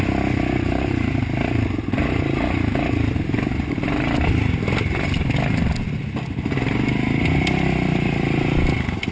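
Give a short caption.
Honda ATV engine running at low speed while branches and brush clatter and scrape against the machine.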